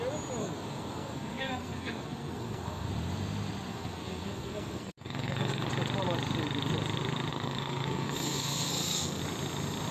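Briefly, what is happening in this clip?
Car engines idling close by, a steady low hum, with low, indistinct talk.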